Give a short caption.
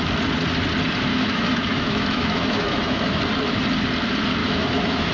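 Silage machine's pickup gathering cut grass off the field, running steadily with the machine's engine underneath, an even mechanical rumble and rattle.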